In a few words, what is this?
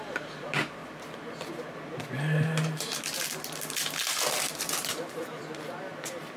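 card pack wrapper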